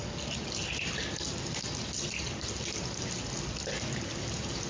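Water running from a tap into a sink, with irregular splashes and drips as water is scooped up in the hands and splashed onto the face.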